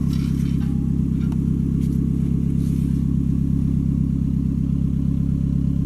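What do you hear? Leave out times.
Toyota Camry All-Trac's four-cylinder engine idling steadily through its newly replaced exhaust, heard from beneath the car.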